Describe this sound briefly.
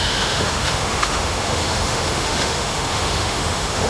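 Songbirds chirping and trilling in short phrases again and again, over a steady low rumble.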